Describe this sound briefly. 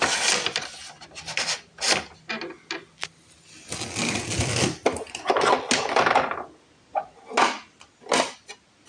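Irregular plastic clicks, taps and rattles from the cars of a Playmobil toy train being handled by hand: their clear plastic roofs and doors moved and set back in place.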